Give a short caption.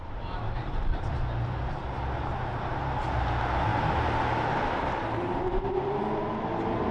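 Supercar engines accelerating hard along a city street, their pitch climbing sharply through the revs several times.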